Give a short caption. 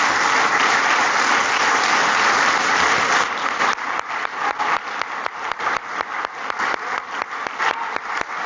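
Audience applauding.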